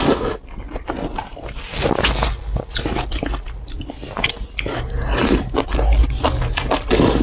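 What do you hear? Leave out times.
Close-miked eating sounds: a person biting and chewing saucy spicy skewered food, enoki mushrooms among it, in irregular bursts of wet mouth noise with sharp clicks.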